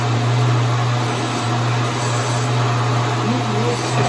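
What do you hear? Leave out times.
Countertop glass-jar blender running, its motor steadily churning a thick smoothie of frozen berries, bananas and juice.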